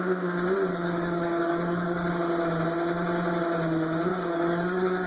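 Corded hammer drill running steadily under load, boring a hole into granite shower-wall tile with a masonry bit. The motor's pitch wavers slightly as the pressure on the bit changes.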